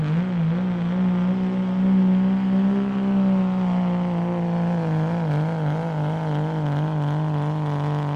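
Dodge Ram pickup's Cummins diesel straining at full throttle while pulling a weight-transfer sled. Its note wavers up and down at first, then steadies and sinks lower as the sled drags the truck down.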